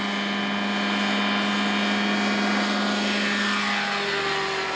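Airbike ultralight aircraft's engine and propeller running steadily as it comes in low toward the listener. Its pitch drops about four seconds in as it passes close by.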